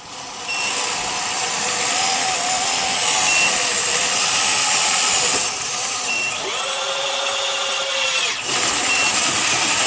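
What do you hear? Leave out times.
Electric drive motors and gearboxes of an RC-converted Bruder Caterpillar D11 model bulldozer whining as it drives, the pitch shifting with speed. It stops and starts again several times.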